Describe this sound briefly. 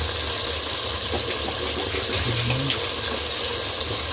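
Chicken pieces cooking in soy sauce and their own juices in a stainless steel pot, giving a steady hiss of sizzling and simmering liquid.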